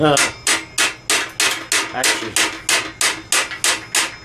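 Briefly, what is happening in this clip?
Small hammer tapping a roll pin into the steel frame of a Black and Decker Workmate 225 workbench.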